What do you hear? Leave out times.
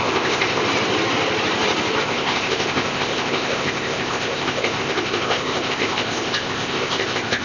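Brick-breaking machine running: a belt-driven jaw crusher powered by an 8.5 hp engine, crushing bricks into chips. It makes a steady mechanical din with continuous clatter and occasional louder knocks as pieces are broken.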